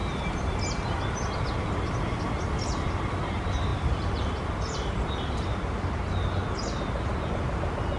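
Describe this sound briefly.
Outdoor ambience.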